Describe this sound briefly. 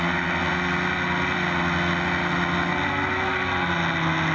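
A quadcopter's electric motors and propellers run steadily, their pitch wavering as the throttle changes.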